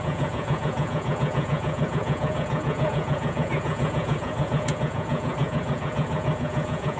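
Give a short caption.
Fishing trawler's inboard engine running steadily, with an even, rapid beat.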